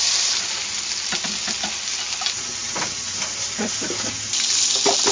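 Hands tossing sliced cucumber, tomato and onion in a plastic bowl: scattered soft, wet clicks and rustles over a steady hiss.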